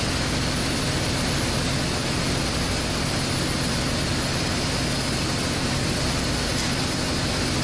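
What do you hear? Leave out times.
Loud, steady drone of running diesel machinery in a cargo ship's engine room: several low steady hum tones under a constant noise that does not change.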